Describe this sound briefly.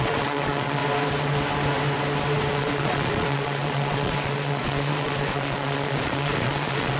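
E-2 Hawkeye's twin T56 turboprop engines running on the flight deck: a steady propeller drone with a low hum under a hiss.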